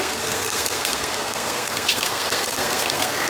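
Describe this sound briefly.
Potassium permanganate and antifreeze (ethylene glycol) reacting: a steady faint hiss with scattered small crackles and ticks as the mixture heats toward ignition.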